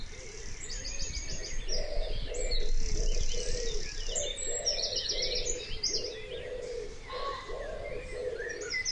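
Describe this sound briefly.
Background birdsong: several birds singing.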